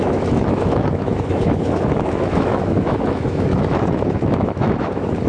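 Antonov An-2's nine-cylinder radial engine running steadily at idle, with wind buffeting the microphone.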